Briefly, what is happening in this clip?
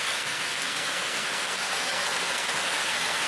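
Many Plarail battery-powered toy trains running at once on plastic spiral track: a dense, steady whirring and rattling of small motors and wheels.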